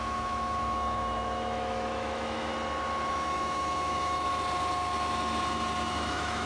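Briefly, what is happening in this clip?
Antminer S9 Bitcoin miner's cooling fans running at full speed, blowing through a fan shroud into an anemometer: a steady whine with several held tones over a rush of air.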